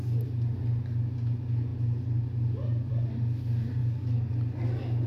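Steady low mechanical hum with an even throb, about three pulses a second.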